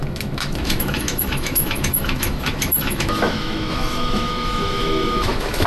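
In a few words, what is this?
drill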